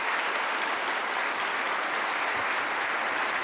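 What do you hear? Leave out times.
Audience applauding steadily: dense, even clapping that holds at the same level throughout.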